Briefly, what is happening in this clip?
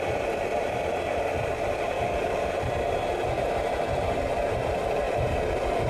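The high-pressure water pump of a scale RC airport fire truck running, its roof monitor jetting water with a steady hiss.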